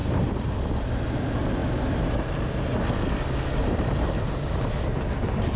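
A motorcycle at highway cruising speed: steady wind rush over the windscreen and microphone, mixed with engine and tyre noise.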